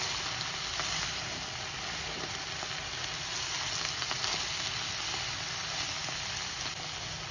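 Shredded cabbage and cherry tomatoes sizzling steadily in a hot stainless steel frying pan as they are stirred and tossed, with a few faint clicks.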